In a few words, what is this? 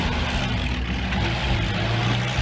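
tractor engine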